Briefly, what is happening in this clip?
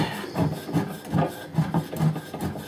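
Irregular metallic knocks, clinks and scraping from hands working inside a microwave oven's sheet-metal case to free the transformer.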